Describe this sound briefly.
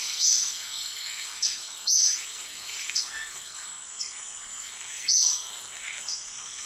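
Steady high-pitched insect drone.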